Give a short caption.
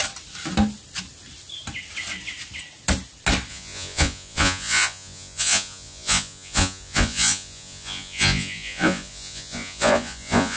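Wood being worked by hand: irregular sharp knocks and taps with some rubbing and scraping.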